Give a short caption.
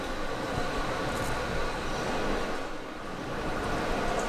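Pen-shaped corded handheld power tool running steadily as it is worked over a phone skin, a constant rushing whir with a faint steady whine.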